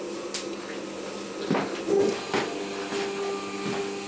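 Stepper motors of a CNC hot-wire foam cutter humming in several steady tones as they drive the wire carriages. The motor tone changes about one and a half seconds in, with a few sharp clicks and knocks around that moment.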